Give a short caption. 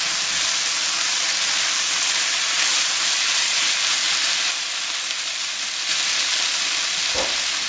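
Green beans curry sizzling steadily in a non-stick pan while it is stirred with a spatula, with a few short knocks of the spatula against the pan.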